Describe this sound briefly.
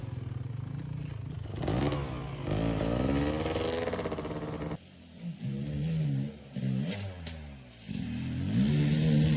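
Off-road motorcycle engines revving up and down repeatedly as the bikes are worked slowly through deep mud.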